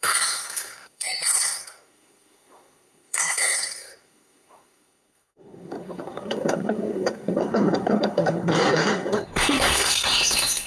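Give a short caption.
Porcelain coffee cups, saucers and a spoon clinking sharply several times with a bright ring.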